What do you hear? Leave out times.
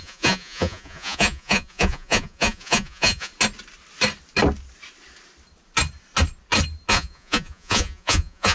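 A few knocks and scrapes of wooden boards.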